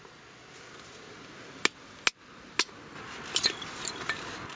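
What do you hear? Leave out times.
Wooden mallet knocking on the back of a blade to split a stick into kindling.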